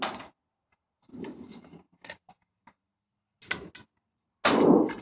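Hand tin snips cutting the edge of a metal roofing panel to take off its sharp edge: several separate sharp cuts, the loudest about four and a half seconds in.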